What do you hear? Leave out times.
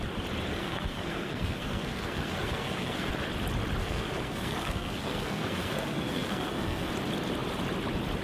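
Steady rush of wind and water heard from aboard a boat under way, with a faint knock or two.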